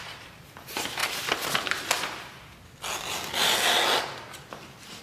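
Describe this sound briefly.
A mortise axe blade being honed and handled, with quiet rubbing and a few knocks.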